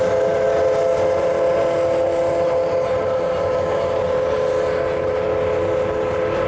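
Steam locomotive whistle sounding one long, steady chord of several notes, held without a break over the running noise of the train.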